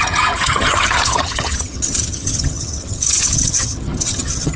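Water splashing and sloshing at the surface as a small hooked crappie is reeled in, in uneven bursts with the loudest splash a little past three seconds in.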